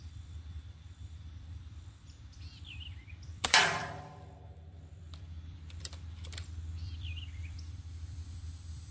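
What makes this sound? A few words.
air rifle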